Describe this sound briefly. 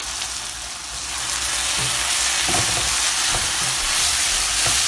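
Sliced onions sizzling in olive oil in a metal pan.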